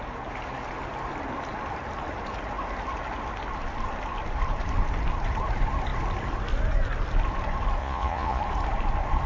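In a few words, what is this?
siren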